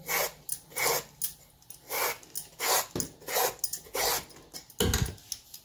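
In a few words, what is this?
vegetable peeler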